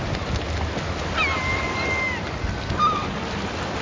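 Outdoor ambience of steady low wind and water rumble, with a bird giving one long, level call about one and a half seconds in and a short chirp near the end.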